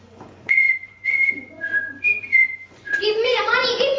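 A person whistling a short tune of about six separate held notes, starting about a second in. A child's voice starts near the end.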